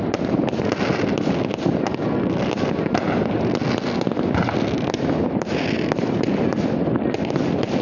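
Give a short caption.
Many fireworks and firecrackers going off from many places at once: a continuous rumble of distant bangs with frequent sharp cracks.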